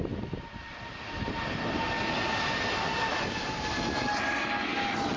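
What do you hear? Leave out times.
Twin jet engines of a Boeing 777-300 at takeoff thrust as it climbs out overhead.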